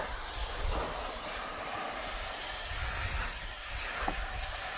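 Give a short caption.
High-pressure washer jet hissing steadily as it blasts water onto a truck's tyre and wheel arch, the spray noise shifting a little as the lance moves.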